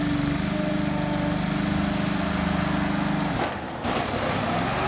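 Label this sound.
riding mower engine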